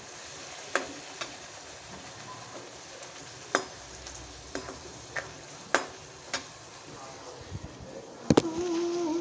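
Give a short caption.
Puri deep-frying in hot oil in a metal kadai, a steady sizzle.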